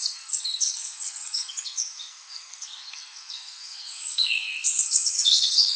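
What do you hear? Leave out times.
Several birds singing together: a dense mix of high chirps, fast trills and short whistled notes.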